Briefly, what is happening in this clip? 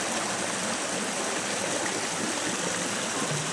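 Small waterfall splashing over rocks into a stream.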